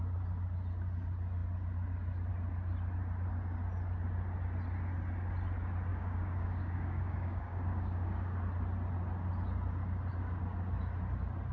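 Steady low engine rumble, with a few faint bird chirps above it; the rumble drops away suddenly near the end.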